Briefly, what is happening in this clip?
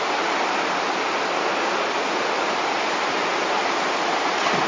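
Waterfall rushing steadily, white water sliding down a sloping rock chute into a pool.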